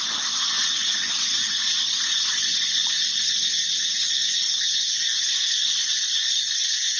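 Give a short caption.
Steady, unbroken high-pitched chorus of insects trilling together.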